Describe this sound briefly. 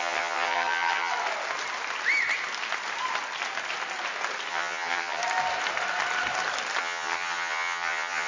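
Audience applauding.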